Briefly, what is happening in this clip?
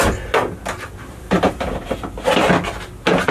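Plastic trim cover at the base of a VacuFlush RV toilet being worked loose by hand, giving a run of irregular clicks, knocks and rattles as its clips let go.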